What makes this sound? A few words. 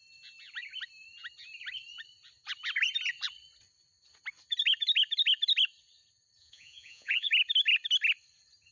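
bulbul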